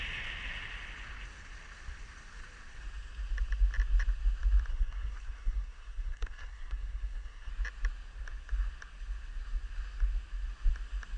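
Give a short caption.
Wind buffeting the camera's microphone during a downhill ski run, a gusty low rumble.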